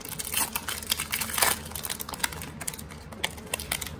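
Trading cards and a foil card-pack wrapper being handled: a quick run of small clicks and crinkles, densest about one and a half seconds in.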